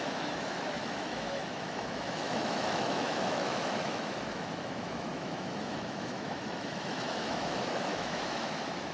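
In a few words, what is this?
surf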